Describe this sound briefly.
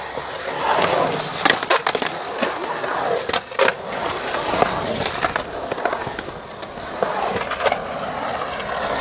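Skateboard wheels rolling on a concrete bowl, the rumble swelling and fading as the skater carves up and down the walls, broken by several sharp clacks of the board.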